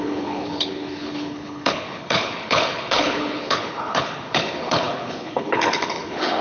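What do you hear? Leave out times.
Hammer blows on a wooden pole: a few light taps.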